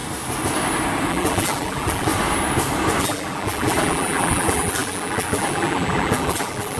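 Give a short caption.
Automatic bottle filling and capping line running: a steady, dense mechanical clatter from the conveyor, star wheel and glass bottles, with frequent sharp clicks and brief high hisses now and then.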